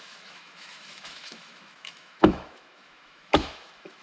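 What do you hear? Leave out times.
Chopping blows into a green log as its small branches are trimmed off.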